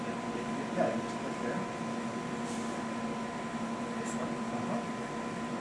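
Steady machine hum of a spectrometer lab's vacuum pumps and ventilation, with a constant high whine over a low drone. Two brief soft hisses come near the middle.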